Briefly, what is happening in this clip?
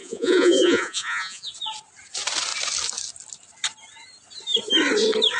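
Fantail pigeons cooing in repeated low bouts.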